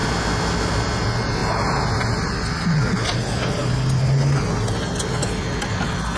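Steady hum of a workshop fan, with a few faint clicks from small parts being handled at the condenser line fitting.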